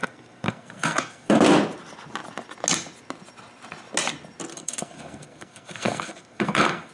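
Side cutters snipping the straps that hold a U-lock to its cardboard packaging, with several sharp snaps, knocks and cardboard rustling as the lock is worked free.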